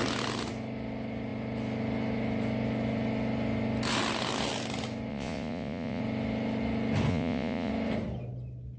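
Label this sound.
baler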